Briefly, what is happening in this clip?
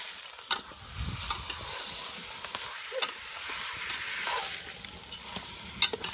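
Chicken pieces frying and sizzling in oil in an aluminium pot, stirred with a metal spatula that scrapes and clicks against the pot.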